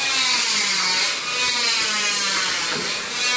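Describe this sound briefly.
Paper towel squeaking as it is rubbed back and forth over wet shower glass, a loud squeal whose pitch wavers up and down with each stroke.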